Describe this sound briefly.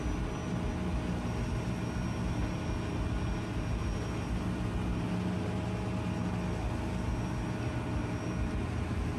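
Ready-mix concrete mixer truck running: a loud, steady engine drone with a thin steady whine over it.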